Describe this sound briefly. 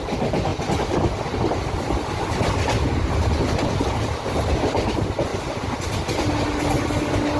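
Train running at speed, heard from on board: a steady rumble and rushing noise with scattered clicks of the wheels over the rails.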